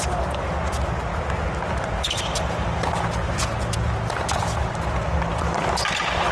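Tennis rally on a hard court: sharp racket strikes and ball bounces every second or so over a low crowd murmur. Near the end, crowd applause and cheering swells up.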